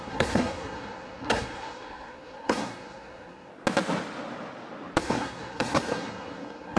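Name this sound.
fireworks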